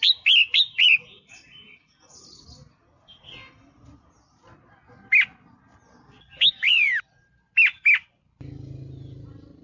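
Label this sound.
bulbul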